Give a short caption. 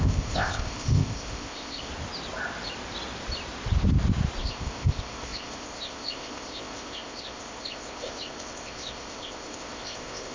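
Birds chirping and twittering over quiet open-air background.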